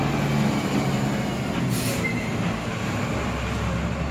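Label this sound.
budgie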